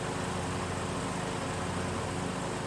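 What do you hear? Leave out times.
A John Deere L100 lawn tractor's Briggs & Stratton engine running steadily.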